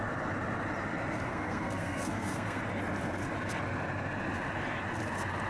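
Steady open-air background noise: a low rumble and hiss with a few faint, brief high ticks.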